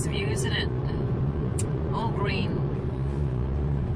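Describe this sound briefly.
Steady road and engine rumble heard inside the cabin of a car driving along a highway.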